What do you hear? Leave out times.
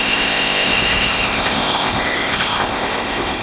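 Radio-controlled Zero fighter model's motor and propeller running at low throttle as it taxis on grass: a steady high whine.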